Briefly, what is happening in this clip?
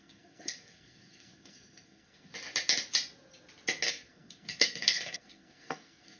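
Hand-handling of a small wooden block and a metal pin being fitted into its drilled holes: scattered clicks and clinks of metal on wood.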